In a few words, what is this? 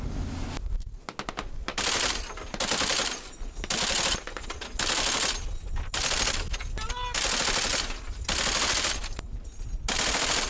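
machine gun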